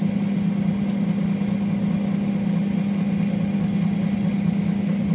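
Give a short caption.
Small engineer's lathe running steadily with a strong motor hum while its tool cuts a cam profile into a brass disc, the follower pin tracing a pattern.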